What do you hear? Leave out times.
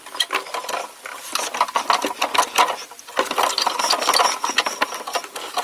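Scattered clicks, taps and rattles of a small tubing cutter and copper pipe fittings being handled.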